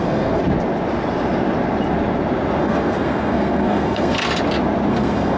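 Steady car-interior running noise from a car moving slowly, engine and road rumble heard from inside the cabin, with a low knock about half a second in and a brief sharp rattle about four seconds in.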